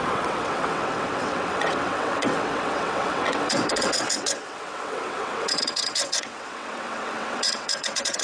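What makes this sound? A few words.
clock mechanism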